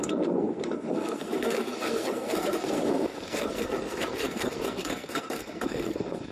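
Flexible corrugated metal chimney liner crinkling and rattling as it is fed down into a brick chimney flue, a dense run of irregular metallic clicks and scrapes, with a louder clatter near the end.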